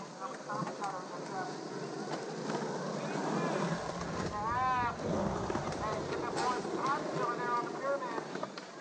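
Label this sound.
skateboard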